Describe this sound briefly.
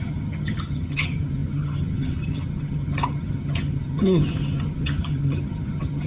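Close-up chewing of a pepperoni pizza slice, with bites and scattered wet mouth clicks.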